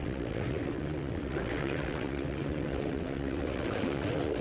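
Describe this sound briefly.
Wind on the microphone and water washing against a rock wall, under the steady drone of motorboats running on the channel.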